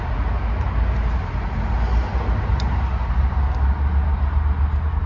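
Steady low rumble of outdoor background noise, with a couple of faint clicks as wire spade connectors are handled on a capacitor's terminals.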